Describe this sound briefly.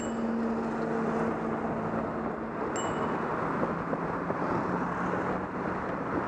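Road traffic heard from a bicycle in a cycle lane, with wind rushing on the microphone.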